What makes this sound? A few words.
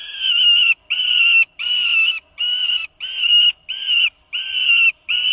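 falcon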